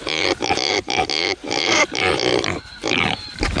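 Young pigs grunting close up, a run of short calls about two a second.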